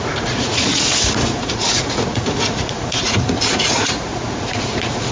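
Fingers rubbing and smoothing a strip of patterned paper down onto black cardstock in short strokes, with a few light ticks; the longest stroke comes about half a second in.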